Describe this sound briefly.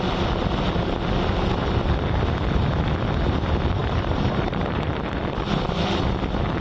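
Steady motor drone with a low hum that shifts in strength now and then, mixed with heavy wind rushing over the microphone.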